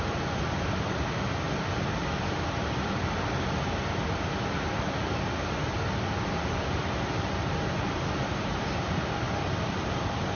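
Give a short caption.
A mesh-type veneer dryer running: a steady, even noise of its circulating fans and conveyor drive, with a faint steady tone.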